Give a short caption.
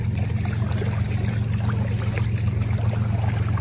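Small waves lapping against a rocky lake shore over a steady low rumble.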